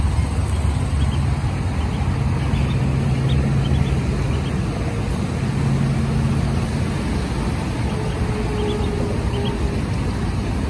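Ducklings giving a few faint, short high peeps in two small clusters, over a steady low hum and hiss.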